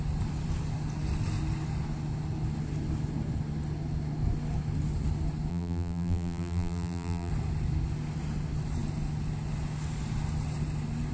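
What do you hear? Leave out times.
Jet ski engines running, a steady drone whose pitch rises and falls as the riders throttle up and ease off.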